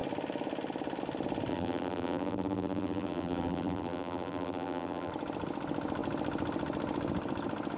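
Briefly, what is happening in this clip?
Single-cylinder Kubota ZT155 diesel of a two-wheel walking tractor chugging steadily under load as its cage wheels churn a flooded rice paddy.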